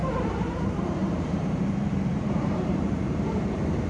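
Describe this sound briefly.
Cabin sound of a MAZ-105 articulated city bus under way.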